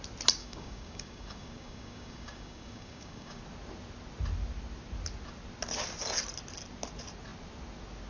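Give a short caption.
Small plastic building bricks clicking as they are pressed together by hand, with short rattles of loose pieces. The clicks are sparse.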